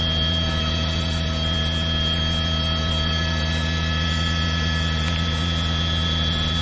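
A steady, unchanging hum with several constant thin tones above it.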